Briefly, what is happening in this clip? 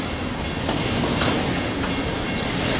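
Double-stack intermodal container train rolling past: the steady rumble and clatter of its well cars' steel wheels on the rails.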